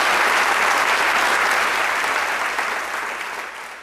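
Live audience applauding, a dense patter of many hands clapping that fades steadily away toward the end.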